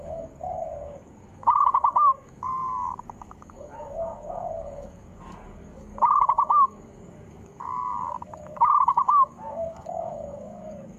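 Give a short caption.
Zebra doves (perkutut) cooing.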